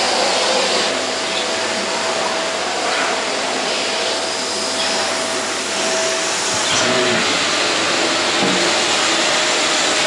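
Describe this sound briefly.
Household vacuum cleaner running steadily, a constant rushing noise with a steady whine from its motor.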